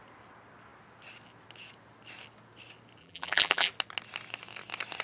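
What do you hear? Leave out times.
Rust-Oleum aerosol spray paint can hissing in several short bursts.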